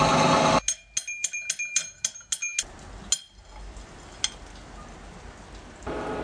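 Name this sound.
drill press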